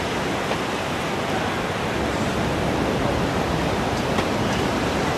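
Steady rush of sea surf breaking on a beach.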